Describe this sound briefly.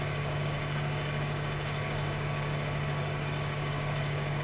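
Light aircraft's piston engine and propeller running steadily in flight, heard from inside the cockpit under the canopy: a constant low drone that does not change.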